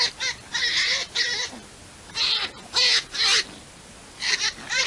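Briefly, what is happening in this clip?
A brown hare caught in a snare, screaming in distress: high-pitched, wavering cries in three bouts with short gaps between them.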